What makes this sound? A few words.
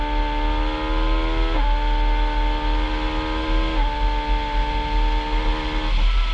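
race car engine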